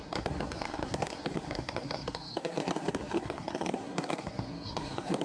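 Close-range fireworks display: dense, rapid crackling and popping from shells and fountains bursting overhead, with a thin whistle falling in pitch running through it twice.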